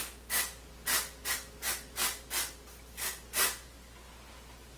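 Sally Hansen Airbrush Legs aerosol spray can spritzed in about nine short hisses, two or three a second, stopping about three and a half seconds in.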